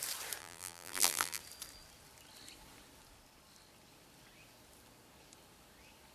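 Two footsteps crunching through dry leaf litter and twigs in the first two seconds, then a few faint, short high chirps over a quiet woodland background.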